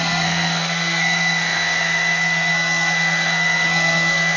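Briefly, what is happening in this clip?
Electric palm sander running free, powered from a homemade 12 V to 120 V modified-sine-wave inverter.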